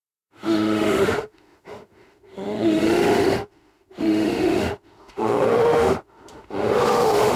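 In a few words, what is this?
animal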